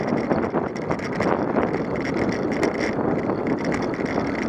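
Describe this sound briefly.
Wind on the microphone and tyre rumble from a bicycle riding along an asphalt street, picked up by a camera mounted on the bike. A few sharp knocks and rattles from bumps break the steady noise.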